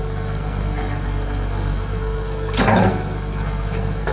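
Excavator's diesel engine idling steadily, with one loud clunk, lasting well under a second, about three seconds in from the bucket-change work, and a faint click near the end.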